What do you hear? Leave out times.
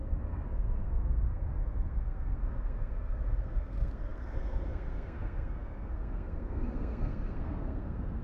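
Jet engines of an ANA twin-engine widebody airliner running as it rolls along the runway.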